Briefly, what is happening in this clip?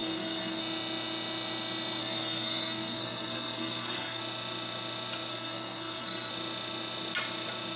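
3C CR138RIMW CNC angle roll machine running steadily, its drive and rolls working a 1-inch steel round tube into an arch.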